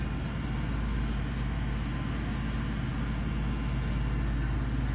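Tour boat's engine running steadily, a low even drone, with the rush of wind and water passing the hull.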